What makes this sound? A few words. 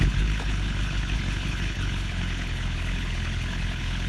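motorcycle engine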